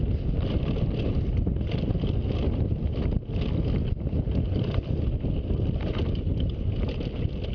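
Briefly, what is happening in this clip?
Wind rumbling on a helmet-mounted camera's microphone as a downhill mountain bike rides fast over a dry dirt singletrack, with the tyres on dirt and gravel and the bike rattling over bumps.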